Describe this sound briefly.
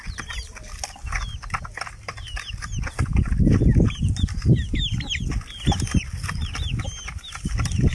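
Country chickens, hens and chicks, clucking and peeping as they peck grain from a feeding basin: a steady stream of short, high, falling peeps over the hens' clucks. Bursts of low rumble come and go.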